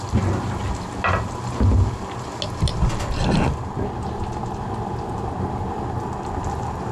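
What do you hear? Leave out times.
Crinkling and crackling of a plastic instant-noodle (pancit canton) packet being handled, torn open and emptied.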